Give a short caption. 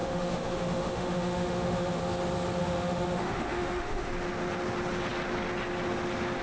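John Deere combine and tractor engines running in the field.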